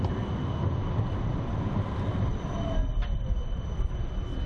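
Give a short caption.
Siemens Combino trams running on street track: a steady rumble of wheels and running gear with a thin high squeal from the rails.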